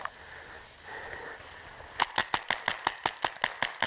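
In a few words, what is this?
paintball gun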